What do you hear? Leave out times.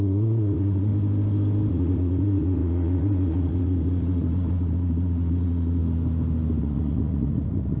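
2020 Suzuki Hayabusa's inline-four engine heard from the rider's seat during a low-speed ride. It climbs in pitch.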